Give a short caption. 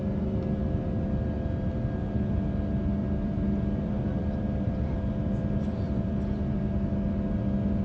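Airbus A320 cabin noise over the wing while climbing after takeoff: a steady jet-engine drone over rushing airflow rumble, with a low hum of steady tones.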